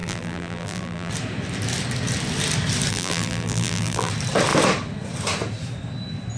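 Handling noise of rustling and light clicks, with a louder rustling burst about four and a half seconds in, over a steady low hum.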